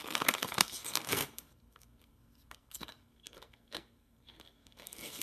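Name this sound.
chip bag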